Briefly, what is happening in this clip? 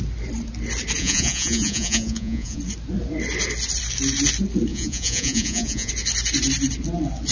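Stiff-bristled brush scrubbing a Tyco Power Torque model-train motor block coated in degreaser: faint, repeated scratching strokes with brief pauses.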